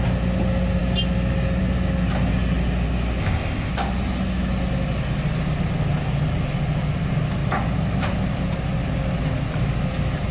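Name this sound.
excavator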